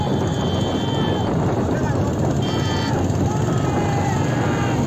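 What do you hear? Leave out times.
Motorcycle engines running as the bikes ride alongside a buffalo cart, under a steady rushing noise, with men shouting.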